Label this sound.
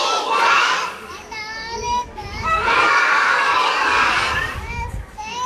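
children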